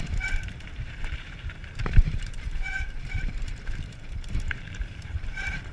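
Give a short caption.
Mountain bike riding fast down a dry dirt and gravel trail: a continuous low rumble of tyres on the surface, with frequent sharp clicks and rattles from the bike over bumps and stones.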